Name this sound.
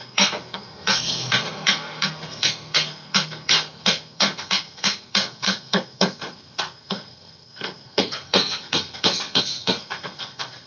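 mallet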